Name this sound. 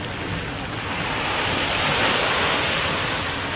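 fountain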